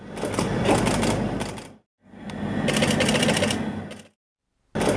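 Camera shutter firing in rapid continuous bursts, about a dozen clicks a second, in three runs separated by short silences; the first two swell in and fade out and the third starts abruptly near the end.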